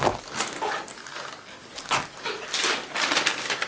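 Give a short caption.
A man whimpering and sobbing in irregular breathy bursts, with rustling as he handles his bag.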